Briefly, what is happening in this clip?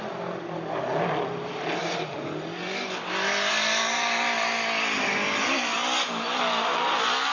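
Nissan S13 drift car's turbocharged SR20DET four-cylinder engine revving hard through a drift run, the revs climbing and dropping again and again as the throttle is worked.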